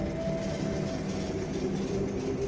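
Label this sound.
drone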